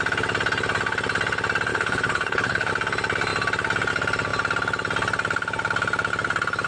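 Diesel engine driving a tube-well water pump, running steadily with a fast, even knocking beat and a steady high tone over it.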